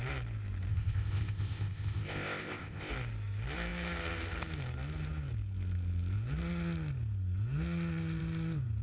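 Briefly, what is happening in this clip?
Small youth ATV engine revving up and down over and over as the quad races along a trail.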